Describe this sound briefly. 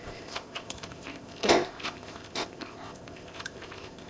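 Close-up chewing of spicy stir-fried chicken dakgalbi, with many small clicks from chopsticks and spoons.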